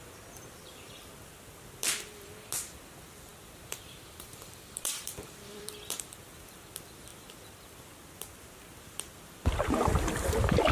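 Sharp, single cracks a second or more apart, like a whip, from a fly line snapping as it is false-cast; the loudest come at about two, two and a half and five seconds in. Near the end, wind starts rumbling on the microphone.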